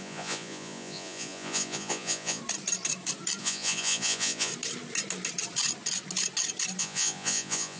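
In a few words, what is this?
digging blade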